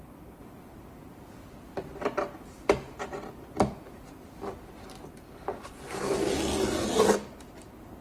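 Watercolour paper handled on a wooden painting board: a few knocks and taps, then a rasping rub lasting about a second and a half near the end as the sheet is slid across the board.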